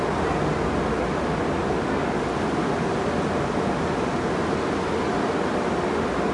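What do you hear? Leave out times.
Car wash tunnel sounds: a steady rush of water sprays and running wash equipment, with faint steady hums underneath.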